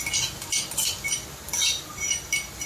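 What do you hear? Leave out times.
Steel spoon clinking and scraping against a small steel container as crushed green chilli is scraped out of it.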